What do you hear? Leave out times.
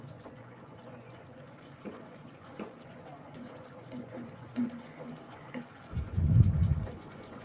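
Wooden spatula stirring a thin tomato sauce in a pan: faint wet sloshing with small scattered ticks.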